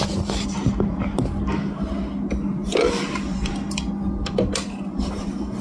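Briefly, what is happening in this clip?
Scattered clicks and knocks of handling as a corded hotel-room desk telephone is picked up and dialled.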